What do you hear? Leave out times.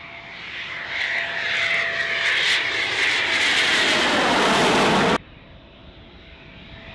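Eurofighter Typhoon jet engines as the fighters pass low overhead coming in to land.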